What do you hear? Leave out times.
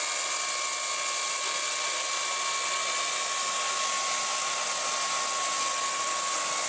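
Scale radio-controlled Sikorsky S-64 Skycrane model helicopter's small gas-turbine engine and rotors running in flight.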